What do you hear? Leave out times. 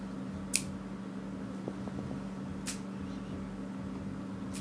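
A steady low mechanical hum, with a few faint sharp clicks scattered through.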